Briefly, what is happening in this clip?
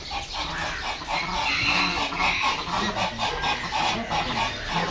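Many penned fowl, chickens and ducks among them, calling over one another in a continuous jumble of short calls.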